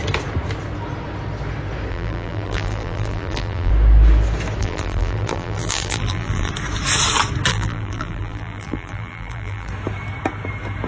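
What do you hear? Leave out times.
Hands unboxing a Match Attax booster tin: cardboard packaging and the metal tin scraping and clicking.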